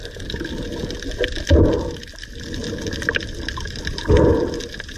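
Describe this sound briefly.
Sea water sloshing around the camera at the surface.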